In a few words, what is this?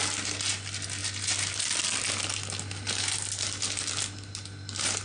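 plastic bag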